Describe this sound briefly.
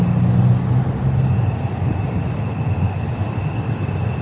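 Steady rumble of passing vehicle traffic on a busy city street.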